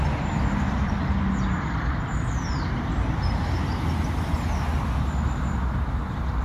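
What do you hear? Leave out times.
British Rail Class 08 diesel shunter's English Electric six-cylinder engine running with a low rumble as the locomotive moves slowly along the line.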